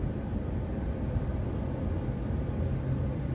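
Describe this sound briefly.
Steady hum of a moving car's engine and tyres on the road, heard from inside the cabin.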